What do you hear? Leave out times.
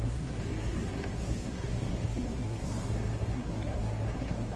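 Mitsubishi Pajero driving slowly, heard from inside the cabin: a steady low hum of engine and tyres.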